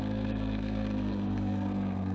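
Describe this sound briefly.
Side-by-side UTV engine running under way, heard from on board, its pitch rising and falling with the throttle.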